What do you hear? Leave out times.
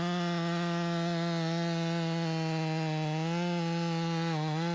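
Stihl MS 500i two-stroke chainsaw held at high revs, cutting into a walnut trunk.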